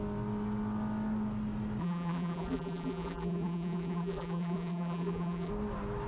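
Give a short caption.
Renault Clio 200's four-cylinder engine heard from inside the cabin at speed on track. The revs rise and dip.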